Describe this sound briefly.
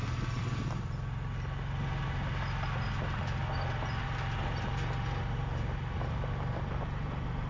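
Farm utility vehicle's engine running as it is driven, a steady low rumble.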